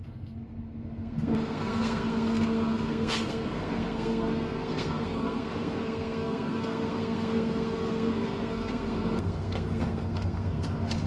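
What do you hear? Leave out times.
Steady electrical hum of refrigerated store display cases.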